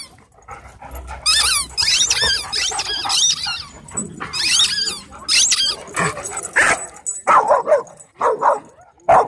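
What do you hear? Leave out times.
Dogs barking and yipping while they chase and play-wrestle, in repeated clusters of high-pitched yelps.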